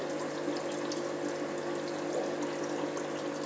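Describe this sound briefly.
Aquarium water trickling and splashing steadily, with faint drip-like ticks now and then, over a steady hum from the tank's running equipment.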